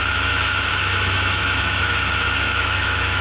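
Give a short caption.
Paramotor engine and propeller running steadily at cruise power in flight, a constant engine drone with a hissing top.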